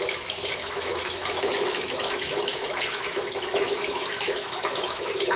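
Water running steadily out of a plastic bottle through three side tubes set at different heights, a continuous splashing flow.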